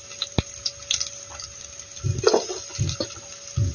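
Sliced garlic and shallots dropped by hand into a pot of water: a few faint, scattered plops and small splashes. A faint steady hum runs underneath.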